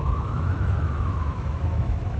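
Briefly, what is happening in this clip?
Siren wailing, its pitch rising and falling slowly in two full sweeps, over a steady low rumble.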